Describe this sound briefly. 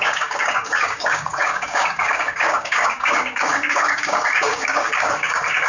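A crowd applauding steadily, many hands clapping without a common beat.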